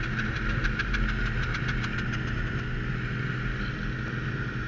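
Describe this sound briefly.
Ski-Doo snowmobile engines idling on a race start line.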